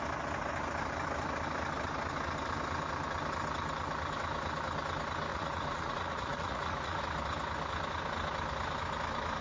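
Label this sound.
truck engine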